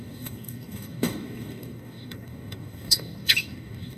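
Lovebird giving two short, shrill chirps about three seconds in, the second just under half a second after the first. A few faint clicks and a single knock come before them.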